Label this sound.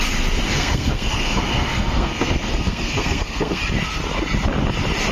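freight train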